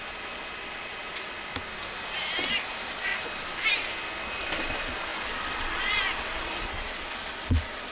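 A cat meowing a few times, short rising-and-falling calls, with a single dull thump about seven and a half seconds in.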